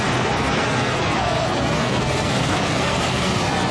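Steady wash of ocean surf and wind, with a faint steady low hum underneath.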